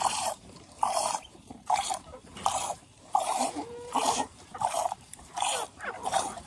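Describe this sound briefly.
Hand-milking a sheep.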